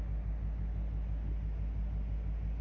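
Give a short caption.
Strong wind buffeting the microphone on the open deck of a container ship steaming at about 18 knots, with a steady low rumble underneath.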